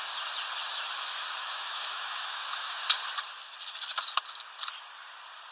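Steady outdoor hiss, then a quick run of sharp clicks and taps a little past halfway through, after which the background drops quieter.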